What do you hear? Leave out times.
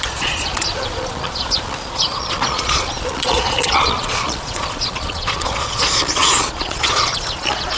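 People eating braised kimchi and rice: chewing and mouth sounds, with many sharp clicks of spoons and chopsticks against bowls scattered throughout.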